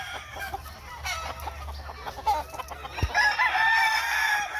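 Gamecock rooster crowing: one long crow starting about three seconds in, after scattered short clucks and calls from caged fowl.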